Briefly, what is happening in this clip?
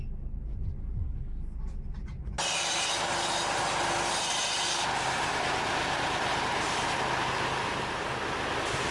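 Low rumble of a vehicle heard from inside its cab.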